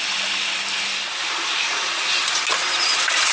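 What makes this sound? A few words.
rag rubbing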